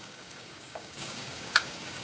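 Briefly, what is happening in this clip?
Spoon scraping a thick sauce across crisp toast.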